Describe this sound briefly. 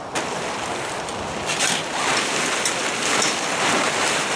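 Rustling of a large tipi's fabric as it is spread out and raised.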